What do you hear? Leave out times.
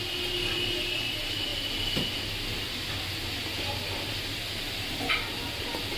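A hand mixing raw taki fish pieces with spices, sliced onion and green chillies in an aluminium pan: soft wet squishing and rustling, with a few short clicks against the pan.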